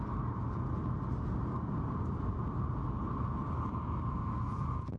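Steady rumble and hum inside the passenger cabin of an N700 series Shinkansen travelling at speed, with a constant higher whine over the low drone. The sound dips sharply for a moment near the end.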